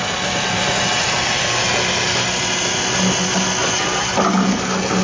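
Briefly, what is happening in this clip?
Plastic balls rolling and rattling along plastic toy marble-run tracks, with the whir of a small battery-powered toy motor driving the course's escalator and spinning bucket.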